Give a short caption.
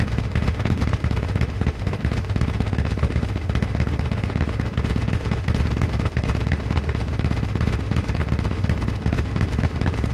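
Harley-Davidson Forty-Eight's air-cooled 1200 cc V-twin with Vance & Hines exhaust pipes running at low, steady revs: a rapid train of sharp exhaust pulses of uneven loudness over a low rumble.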